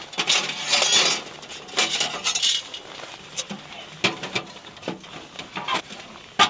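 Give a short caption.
Thin sheet-metal panels of a folding camp wood stove clinking, clanking and sliding against each other as the stove is put together by hand.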